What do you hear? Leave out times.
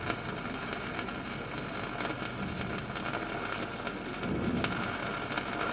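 Electric welding arc crackling steadily during an overhead weld, with a few short louder spits.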